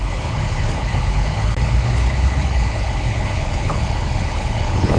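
Car running, heard from inside the cabin: a steady low rumble.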